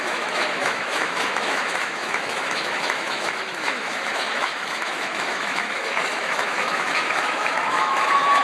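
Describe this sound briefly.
Large audience applauding steadily, with a few voices calling out over it now and then.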